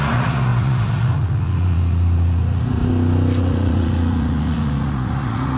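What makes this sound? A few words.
race car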